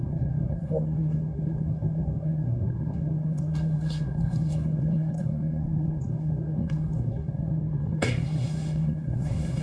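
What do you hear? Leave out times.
Wet, squishy mouth sounds of someone chewing baby octopus, scattered soft clicks, over a steady low hum.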